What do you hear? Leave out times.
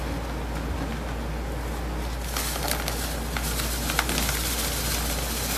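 Liquid cleaner poured from a bottle onto kitchen sponges in a stainless steel sink, with scattered drips and splats.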